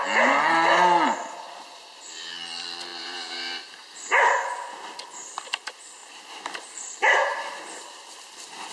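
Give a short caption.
Scottish Highland cattle mooing, a run of about six calls that each rise and fall in pitch.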